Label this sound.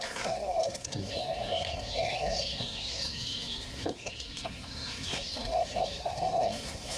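pigeon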